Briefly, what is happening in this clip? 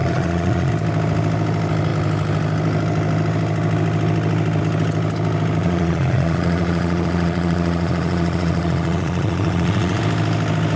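Kubota L3250's four-cylinder diesel engine running steadily.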